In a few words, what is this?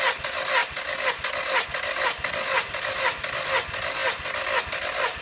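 engine cranking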